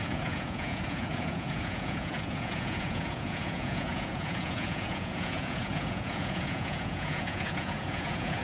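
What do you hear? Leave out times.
Kubota DC-105X rice combine harvester's diesel engine running steadily as the tracked machine drives slowly along.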